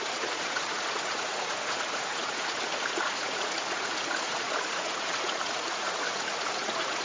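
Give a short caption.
Small mountain creek spilling over mossy rocks in a little cascade: a steady, even rush and trickle of running water. A thin, steady high-pitched tone sits above it.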